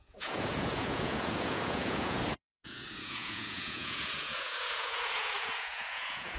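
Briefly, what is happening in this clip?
Image sonification made with Photosounder.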